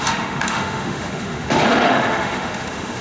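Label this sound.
bang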